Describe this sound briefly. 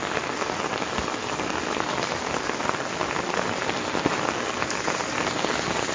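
Steady rain falling on wet stone paving and garden plants, an even patter of many drops.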